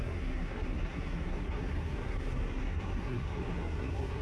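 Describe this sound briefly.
Steady low rumble of a car driving on a snow-covered road, engine and tyre noise heard from inside the cabin, with a few faint clicks.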